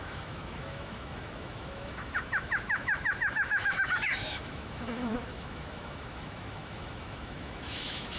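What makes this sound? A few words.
barred antshrike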